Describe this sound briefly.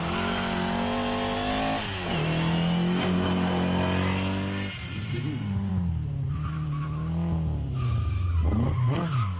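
A series of rally cars, among them a Ford Fiesta rally car, passing at speed one after another. The engine notes repeatedly climb and drop through gear changes.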